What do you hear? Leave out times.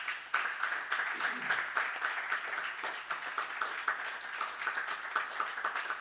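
Applause from a small audience.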